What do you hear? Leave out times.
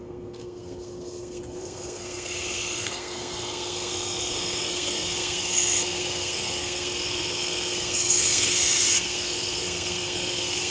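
Belt grinder running, with a knife blade pressed to the abrasive belt in five passes.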